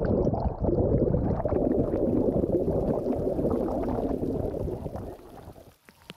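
Water bubbling and gurgling with a churn of air bubbles, heard with the microphone under the surface. It fades away about five seconds in.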